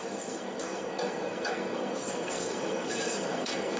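Silicone spatula scraping cooked spinach out of a stainless steel pot, faint, with a few light clicks against the metal.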